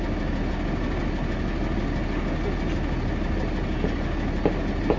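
A motor idling steadily close by, with a constant low hum. There are two short knocks near the end.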